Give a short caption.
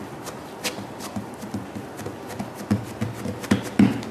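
Hands kneading and pressing a ball of bread dough on a silicone baking mat.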